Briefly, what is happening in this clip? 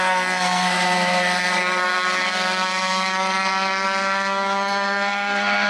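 1300 cc four-cylinder touring race cars running hard on a wet track, the engine note holding high revs with slow rises and falls in pitch over a hiss of tyre spray.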